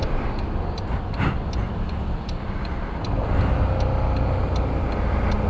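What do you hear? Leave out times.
Steady low wind-and-road rumble of a motor scooter being ridden in traffic, recorded from the rider's position, with the engine's note faintly audible underneath.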